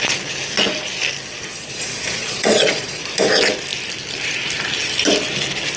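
Diced vegetables, mushrooms and tofu sizzling in a frying pan while a spatula stirs them. The spatula scrapes and knocks sharply against the pan every second or so.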